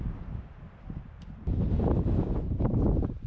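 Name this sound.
wind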